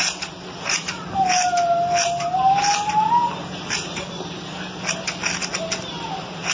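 Non-professional household scissors snipping through hair, about a dozen short, sharp cuts at an uneven pace. A long, faint rising tone sounds between about one and three seconds in.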